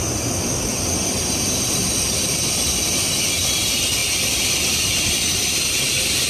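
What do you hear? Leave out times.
An N700S Shinkansen train running slowly alongside the platform, with a steady low rumble.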